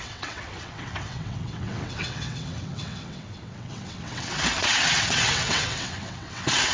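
A metal wire shopping cart rattling loudly as it is shoved, then a sharp clattering crash about six and a half seconds in.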